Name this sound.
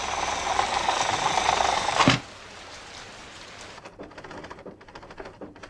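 rain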